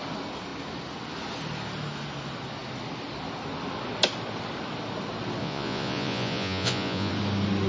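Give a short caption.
Meat cleaver chopping a whole chicken into pieces on a wooden stump block: single sharp chops at irregular intervals, about nine in all.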